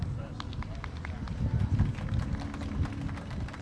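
Outdoor ambience of indistinct voices over an uneven low rumble, with scattered faint clicks.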